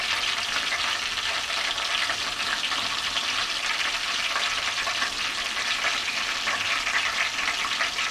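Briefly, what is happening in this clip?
Ghee sizzling steadily in a kadhai as chopped green garlic, green chillies and whole spices fry in it.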